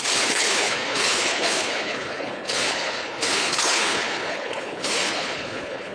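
10 m air pistols firing in a shooting hall, about eight sharp shots at uneven intervals from several shooters on the line, each shot echoing in the hall.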